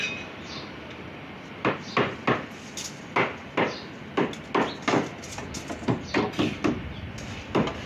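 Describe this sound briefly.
A hammer knocking on the wooden and bamboo formwork of a concrete stair.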